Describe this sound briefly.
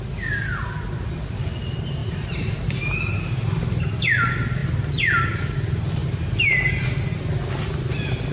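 Birds chirping repeatedly, with a few loud high calls that fall sharply in pitch, over a steady low hum.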